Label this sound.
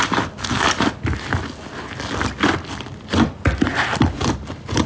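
slime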